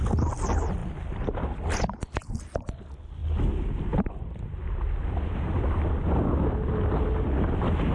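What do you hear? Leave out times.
Wind buffeting the microphone over the sound of ocean surf.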